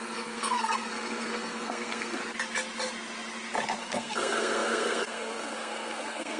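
Steady hum of a kitchen appliance's motor or fan, with a few clicks and clatters and a short burst of hiss a little past the middle.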